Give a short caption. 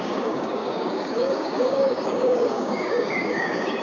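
Small wild birds chirping and singing at intervals over a steady hiss of outdoor background noise.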